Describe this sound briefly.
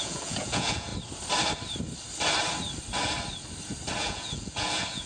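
Narrow-gauge steam locomotive working slowly, its exhaust chuffing in steady, evenly spaced beats over a steam hiss.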